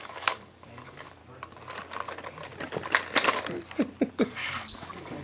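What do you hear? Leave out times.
Irregular clicks and rustles of handling close to the microphone as a crawling baby reaches the camera and toy.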